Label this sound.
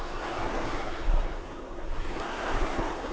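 ocean waves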